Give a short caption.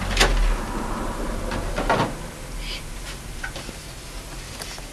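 Rustling and clicking of plastic and cardboard packaging being handled as a computer mouse and its cable are taken out of the box.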